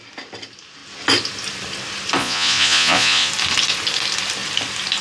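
Chopped onion frying in oil in a frying pan, sizzling steadily with crackles. The first second is nearly quiet; then a sharp knock, and a couple more clicks of a metal spoon against the pan come through the sizzle.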